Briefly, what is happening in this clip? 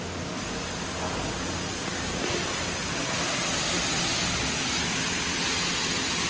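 Belanger Cube car wash gantry at work: spinning wrap-around brushes and water spray hiss over the car, with the hum of the wash machinery.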